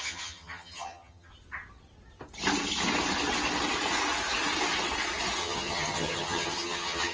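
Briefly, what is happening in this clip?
Water poured from a small plastic jug into a plastic bucket.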